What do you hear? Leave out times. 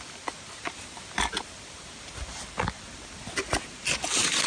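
Small cardboard box with a clear plastic window, holding a 1:64 diecast car, handled in the fingers: scattered light taps and clicks.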